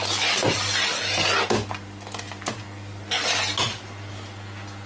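Metal ladle stirring boiling tomato purée in a stainless steel pot, with a swishing scrape and several sharp clinks against the pot.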